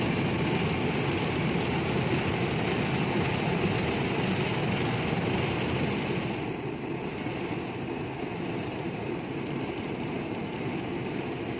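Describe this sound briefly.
Automatic car wash heard from inside the car: big spinning wash brushes scrubbing across the windscreen and body under spraying water, a steady rumbling, swishing wash noise.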